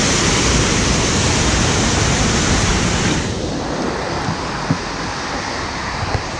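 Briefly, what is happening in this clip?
Steady rushing of river water.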